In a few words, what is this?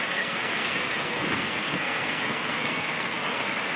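fire engine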